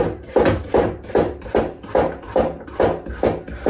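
Sliced cucumber being tossed with salt in a bowl: an even run of knocks, about two and a half a second, each with a short ring from the bowl.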